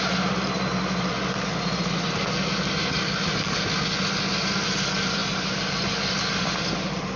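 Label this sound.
engine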